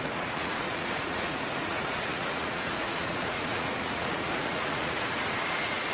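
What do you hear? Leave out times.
AMT Pegasus model gas-turbine engine running with a steady rush and a high whine.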